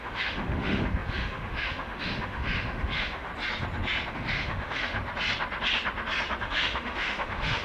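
Stanier Black Five 4-6-0 steam locomotive, two-cylinder, working hard up a gradient: a loud, even exhaust beat at about three chuffs a second.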